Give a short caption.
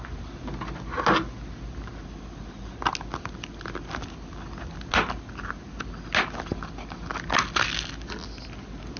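Small plastic containers clicking and tapping against a glass dish as glitter, tiny beads and foam pieces are shaken out into it, with a few brief rattling pours.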